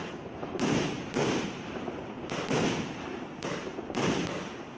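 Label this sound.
fireworks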